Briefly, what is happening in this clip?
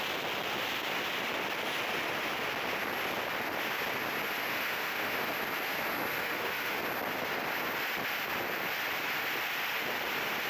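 Steady rush of airflow over an onboard camera on a turbine-powered RC model jet in flight.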